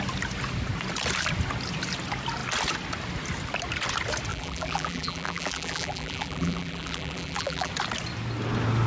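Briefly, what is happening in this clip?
Small waves lapping against the hull and swim platform of a MasterCraft ski boat.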